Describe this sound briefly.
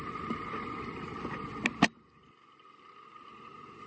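Steady outdoor background noise: a low rumble with a continuous high hum, broken by a few sharp clicks.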